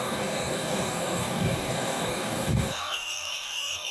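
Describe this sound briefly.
Angle grinder with a cut-off disc cutting through a steel vehicle steering swivel.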